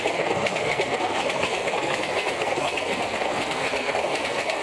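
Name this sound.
passenger train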